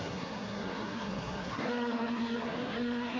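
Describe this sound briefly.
Engines of several pre-1975 classic saloon racing cars running together as a pack laps a shale oval, a steady mix of engine notes over tyre and track noise.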